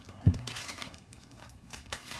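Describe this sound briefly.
Crinkling and rustling of packaging being worked open one-handed to get a tool out.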